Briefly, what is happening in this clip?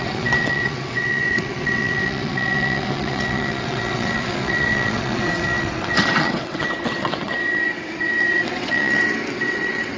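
Heavy demolition machine's back-up alarm beeping over and over at one high pitch while its engine runs, the engine's pitch rising and falling as it works.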